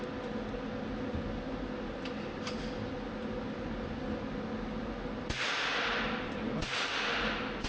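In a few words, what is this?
rifle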